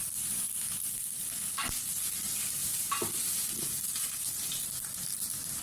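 Sliced onions sizzling steadily in hot oil in a stainless steel pan, stirred with a spatula that scrapes and knocks against the pan a few times.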